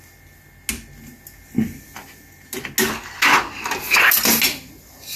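Plastic and metal parts and cables inside an opened weighing scale being handled: a few light clicks, then a louder cluster of scraping and clicking about two and a half to four and a half seconds in.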